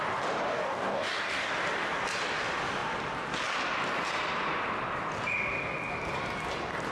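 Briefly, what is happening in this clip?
Ice hockey in play: skates scraping, with sticks and the puck hitting the ice and boards in sharp knocks.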